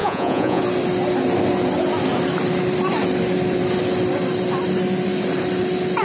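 Compressed-air paint spray gun hissing steadily as it sprays paint, with a steady hum beneath.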